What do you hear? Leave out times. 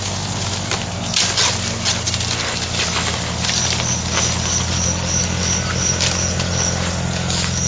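Dry palm fronds rustling and scraping with scattered clicks and knocks as they are laid across a bamboo roof frame.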